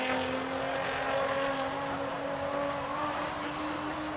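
Drift car engine held at high revs through a slide, one steady note that creeps slowly higher in pitch.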